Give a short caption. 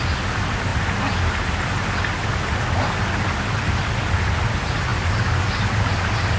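Steady outdoor background hiss with a low rumble underneath and faint, scattered high chirps.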